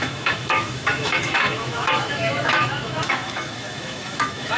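Metal cleaver chopping roasted chicken on a flat iron tawa, each chop a sharp clang of steel on iron with a short ring, about two to three a second. Near the end the chopping thins out and the sizzle of chicken frying in oil on the hot tawa remains.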